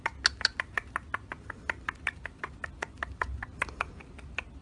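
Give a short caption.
Cockatiel's beak clicking and nibbling on a person's lips.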